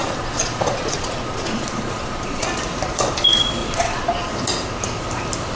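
Metal cutlery clicking and scraping against dinner plates during eating, as a knife and fork cut through food: a handful of scattered clicks, with a brief high squeak about three and a half seconds in.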